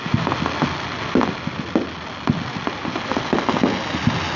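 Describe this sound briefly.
Aerial display fireworks bursting overhead in a dense, irregular barrage of bangs and crackles.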